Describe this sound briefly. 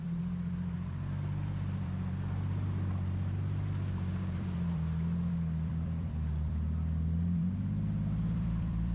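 Jeep engine running at low revs off-road, its pitch shifting up and down as the throttle changes.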